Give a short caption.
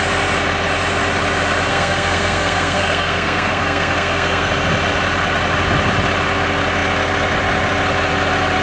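Heavy diesel truck and skid steer engines running steadily at low speed.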